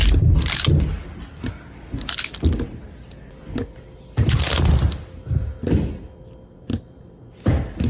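Slime being squeezed and pressed by hand, giving irregular crackles and pops, a few each second.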